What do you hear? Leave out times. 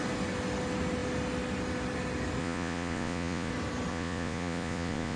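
Automatic horizontal baler and its plant machinery running.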